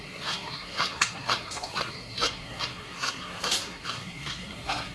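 Mouth chewing a bite of sea grapes (Caulerpa lentillifera seaweed), a springy, bouncy food that gives irregular sharp little clicks and pops, a few a second.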